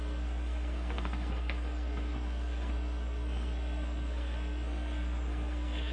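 Steady low electrical hum with a fainter steady tone above it, and a few faint ticks about a second in.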